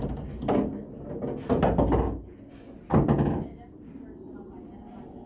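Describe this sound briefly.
Pool shot: a cue striking the cue ball.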